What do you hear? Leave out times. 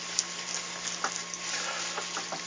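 Gloved hands rubbing liquid tanning agent into a wet animal hide: faint, soft wet rubbing with small scattered clicks and crackles, over a steady faint hum.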